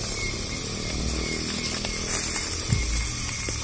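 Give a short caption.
Outdoor ambience: a low, uneven rumble on the microphone.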